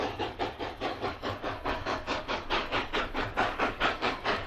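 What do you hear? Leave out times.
Rio Grande K36 narrow-gauge 2-8-2 steam locomotive working hard up a 4% grade.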